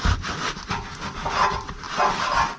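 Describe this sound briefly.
Cloth rag rubbing over the underside of an engine oil pan, wiping around the drain plug hole in a series of short strokes.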